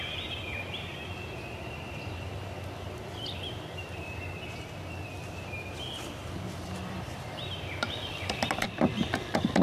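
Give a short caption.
Wild turkey calling.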